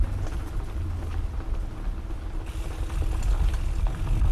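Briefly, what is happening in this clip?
Mountain bike rolling down a dirt trail, heard from the rider's GoPro: a steady low rumble from the tyres and ground, with scattered rattling knocks from the bike.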